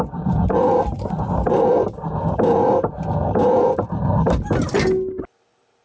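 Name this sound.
fishing line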